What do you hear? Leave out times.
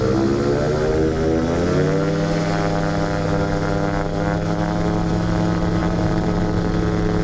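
P&M Quik flexwing microlight's engine and propeller opening up to take-off power.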